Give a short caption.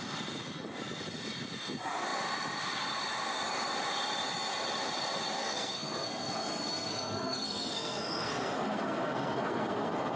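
Class 60 diesel locomotive hauling a train of tank wagons past at low speed, with high-pitched wheel squeal on the rails.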